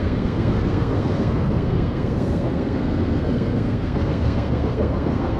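Freight train rolling past, a steady noise of railcars and wheels on the track.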